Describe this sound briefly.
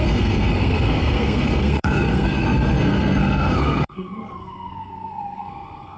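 Steady outdoor background rumble, broken by abrupt cuts.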